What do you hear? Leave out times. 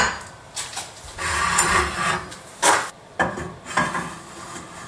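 Square steel tubing sliding and clanking in a bolted metal bracket on a workshop machine.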